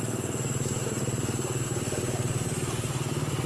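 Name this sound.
vehicle engine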